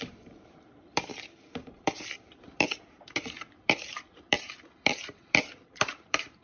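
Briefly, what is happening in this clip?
A spoon knocking and scraping grated radish off a plastic bowl into a pot of hot pickling liquid.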